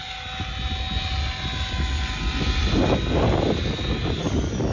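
700-size electric RC helicopter flying low, its motor and rotor giving a steady whine, with a rushing rotor noise that swells to its loudest about three seconds in as the helicopter comes close.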